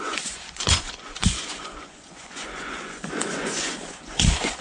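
Hatchet chopping dry lower branches off young conifer trunks: three sharp cracking strokes, about a second in, half a second later, and near the end.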